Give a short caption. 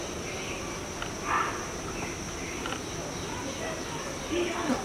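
Steady high-pitched insect trill.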